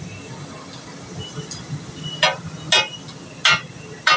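Metal cooking utensils striking metal at a street-food griddle: five sharp clinks with a short ring, about half a second apart, in the second half, over a steady low hum.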